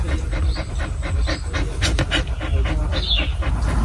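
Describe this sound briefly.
A mother dog that has just given birth panting with quick, even breaths. A few faint high chirps come now and then.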